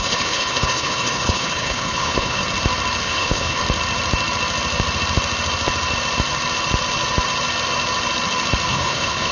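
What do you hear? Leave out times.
Laser engraving machine working on a sterling silver belt buckle: a steady machine hum with several high whining tones over it and a dense patter of fine ticks.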